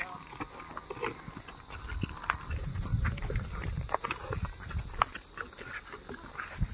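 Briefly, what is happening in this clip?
A herd of water buffaloes walking on a dirt path and a stone slab, with scattered hoof clops and scuffs, over a steady high insect drone.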